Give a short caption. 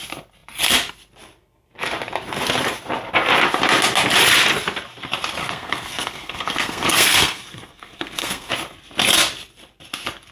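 Printed paper documents being torn by hand into pieces, with crinkling of the scraps: a series of irregular sharp rips, some long and loud, with short pauses between.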